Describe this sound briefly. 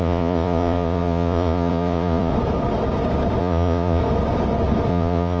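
Boeing 727 flight-deck noise during a landing.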